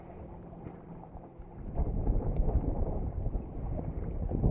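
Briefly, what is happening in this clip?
A landing net splashing as it scoops a northern pike from the water.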